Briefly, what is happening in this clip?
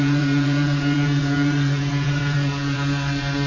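Pneumatic dual-action (DA) air sander running at a steady speed while sanding a car bonnet: a loud, even hum with no change in pitch.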